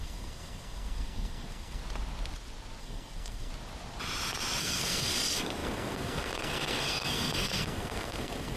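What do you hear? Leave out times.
Rain falling steadily.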